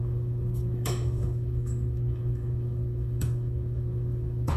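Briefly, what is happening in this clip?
Sharp little clicks and taps, four distinct ones and a few fainter, as a pry tool and fingers work the locking tabs of the ribbon-cable connectors on an opened laptop's motherboard. Under them runs a steady low hum.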